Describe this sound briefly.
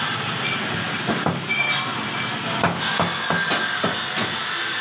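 Steel meat cleavers chopping mutton on wooden chopping blocks.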